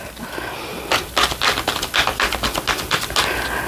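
A deck of oracle cards being shuffled by hand: about a dozen quick, sharp card snaps at an uneven pace, starting about a second in and stopping shortly before the end.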